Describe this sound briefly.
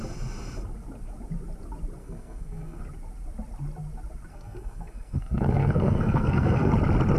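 Scuba diver breathing through a regulator underwater.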